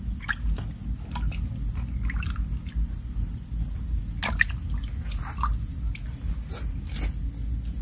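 A hand groping in wet mud at the bottom of a dug hole: scattered soft squelches and small wet clicks, over a steady low rumble.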